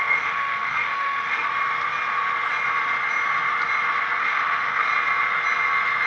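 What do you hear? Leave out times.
HO-scale model freight train running past.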